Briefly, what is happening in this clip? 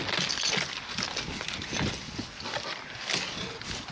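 Electric demolition breaker chiselling into a brick wall, with the wall's bricks and mortar cracking apart and several sharp cracks as pieces break off.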